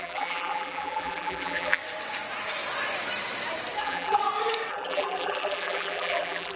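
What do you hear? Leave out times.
Spectators in an ice rink shouting and calling out over one another, several voices at once with no clear words, with a few sharp clicks of sticks and puck on the ice.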